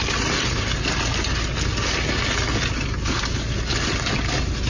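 Brown kraft-paper packaging crinkling and rustling in irregular bursts as hands rummage in it and pull out a plastic-wrapped packet.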